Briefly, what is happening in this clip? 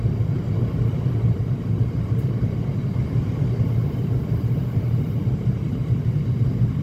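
Class 66 diesel freight locomotive.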